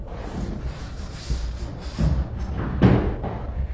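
A few dull thumps over a low rumble, the loudest about two seconds in and again about a second later.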